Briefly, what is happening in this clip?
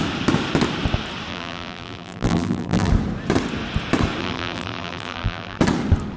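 Aerial firework shells bursting overhead.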